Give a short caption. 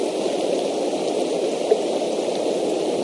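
Steady rain heard as an even hiss through the nest camera's outdoor microphone.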